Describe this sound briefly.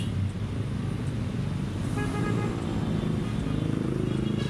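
Dense road traffic heard from a scooter in a slow queue: vehicle engines running close by, with short horn beeps at intervals.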